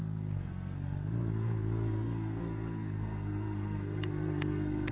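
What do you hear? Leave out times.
A Honda CBR600RR's 599 cc inline-four sport-bike engine idling through a Yoshimura slip-on exhaust.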